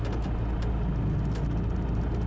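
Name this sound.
aircraft engine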